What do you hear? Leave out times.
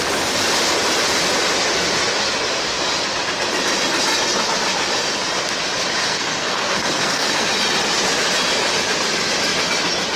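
Freight train cars rolling past close by.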